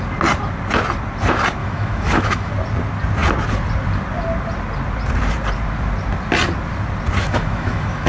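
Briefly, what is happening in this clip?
Kitchen knife chopping eggplant on a plastic cutting board.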